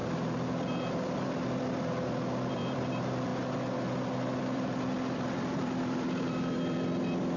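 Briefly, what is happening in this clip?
Cessna 180 floatplane's six-cylinder Continental engine and propeller running steadily, heard inside the cabin.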